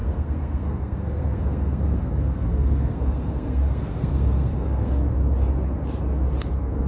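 Wind buffeting the microphone, a steady low rumble, with a few faint clicks about four to six seconds in, one of them sharper.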